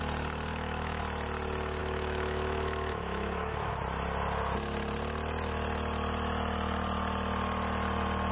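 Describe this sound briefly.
Small garden tractor engine running under load in thick mud. It holds a steady note, and its pitch drops and picks up again a few times.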